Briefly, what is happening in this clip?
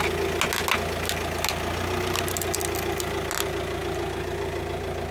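A car tyre rolling over brittle ceramic objects and crushing them, in a series of sharp cracks and shattering breaks.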